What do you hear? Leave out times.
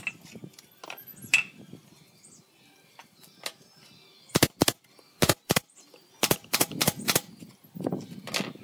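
Nail gun firing nails into pine boards, sharp shots in quick clusters of several at a time with pauses between, fastening the legs to a curved bench seat.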